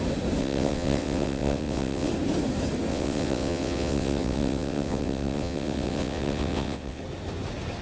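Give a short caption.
CSX freight train's tank cars rolling past over a grade crossing, a dense steady rumble of wheels on rail.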